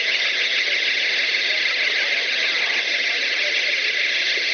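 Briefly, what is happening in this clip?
Many small alarm devices sounding together at once, a continuous shrill tone with a fast warble that holds steady throughout.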